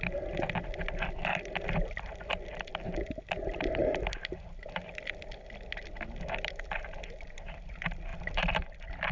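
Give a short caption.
Underwater sound picked up by a submerged camera: water sloshing and gurgling, with many sharp clicks and crackles scattered throughout.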